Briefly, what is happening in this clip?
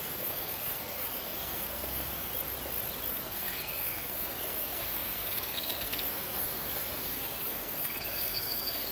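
Nature ambience: a steady high chirring of insects with bird calls, short chirps and a quick descending trill.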